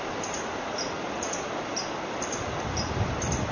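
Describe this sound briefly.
Forest ambience.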